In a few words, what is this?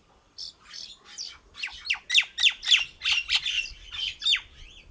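myna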